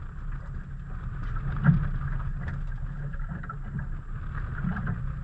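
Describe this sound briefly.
Steady wind and water noise aboard a small fishing boat.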